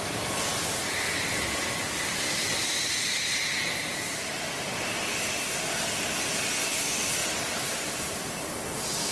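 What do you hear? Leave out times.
Metalworking workshop machinery running.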